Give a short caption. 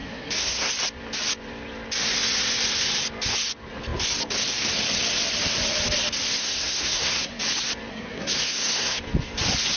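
Compressed-air paint spray gun hissing as it sprays clear coat.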